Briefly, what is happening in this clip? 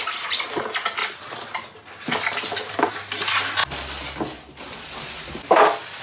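Plastic bag wrapped round a food processor crinkling, and polystyrene foam packing rubbing, as the machine is lifted out of its packing.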